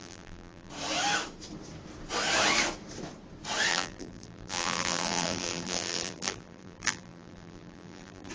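Utility knife blade drawn along a ruler through two overlapping layers of wall wrap, in four or five scraping strokes, some with a rising squeak. A single sharp click follows about six and a half seconds in.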